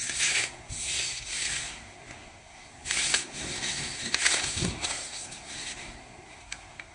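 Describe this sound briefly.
Foil sticker packets crinkling and rustling in the hands as they are picked up and handled, in several bursts.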